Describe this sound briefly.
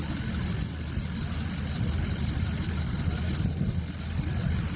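Heavy-haulage trucks pulling low-loader trailers laden with mining dump trucks drive past one after another, their diesel engines running steadily.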